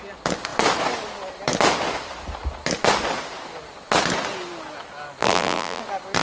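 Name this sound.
firework cake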